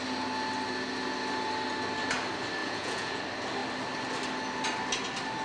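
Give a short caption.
Jean Tinguely's walk-in kinetic sculpture Grosse Méta Maxi-Maxi Utopia running: a steady mechanical whir from its motors and turning wheels.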